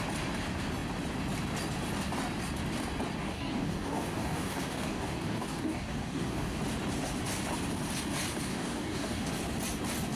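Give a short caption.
Freight cars (covered hoppers and tank cars) rolling past at a grade crossing, steel wheels clacking steadily over the rail joints and crossing with a continuous rumble.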